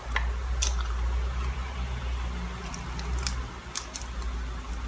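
Person chewing a mouthful of soft boiled banana, with a few short, sharp crackles as a piece of dried boneless danggit fish is torn apart by hand about three to four seconds in.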